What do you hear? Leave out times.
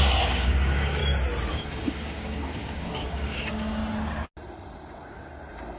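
A loaded logging truck's diesel engine runs steadily as the rig pulls its trailers through deep mud.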